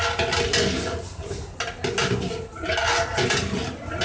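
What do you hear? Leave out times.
Long metal ladle scraping and knocking inside a large aluminium cooking pot as the contents are stirred. A wavering pitched sound runs through it.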